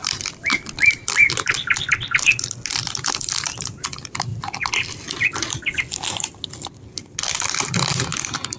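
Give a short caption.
Plastic snack wrappers crinkling as fingers handle and turn the packets: a stream of small crackles with short pauses between handlings.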